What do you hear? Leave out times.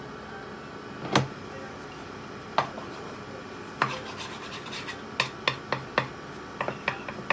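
Wooden spatula scraping and knocking against a frying pan.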